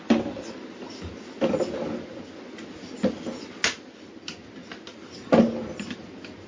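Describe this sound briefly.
A long wooden stick knocking against a hard floor and wooden furniture, about a dozen sharp, irregular taps.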